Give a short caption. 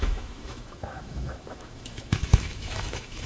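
Hands squeezing and crumbling lumps of wet gym chalk: irregular soft crunches and squishes, with a few sharper crackles spread through.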